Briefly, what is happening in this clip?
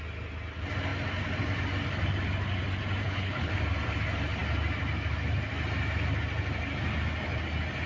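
A passenger jeepney's diesel engine running under way, a steady low drone mixed with road and cabin noise.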